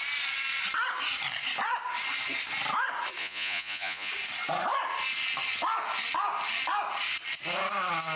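Pekingese barking repeatedly at a toy rat in short, sharp barks about once a second, with one longer wavering call about eight seconds in.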